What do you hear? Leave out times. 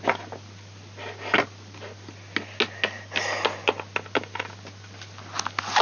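Small plastic toys being handled and set down on a wooden toy shelf: irregular light clicks, taps and rattles.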